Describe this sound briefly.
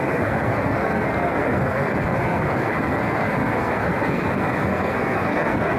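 W set "red rattler" electric suburban train running along the line, heard from its vestibule with the doors open. A steady rushing noise of wheels on rail and air through the doorway.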